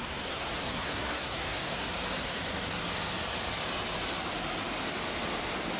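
Steady rushing roar of Mooney Falls, a waterfall pouring into its plunge pool, with two light knocks just at the start.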